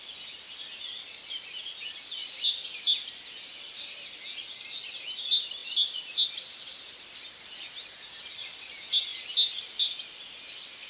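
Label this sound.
chirping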